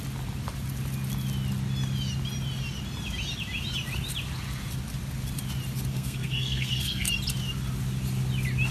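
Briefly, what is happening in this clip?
A steady low hum runs throughout.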